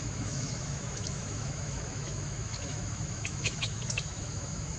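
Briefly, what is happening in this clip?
Outdoor background: a steady low hum under a steady high-pitched drone.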